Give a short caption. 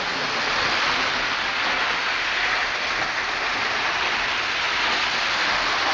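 Lionel O gauge electric model trains running on the layout, a steady, even rushing noise with no breaks or knocks.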